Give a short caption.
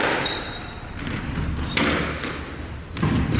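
Squash rally.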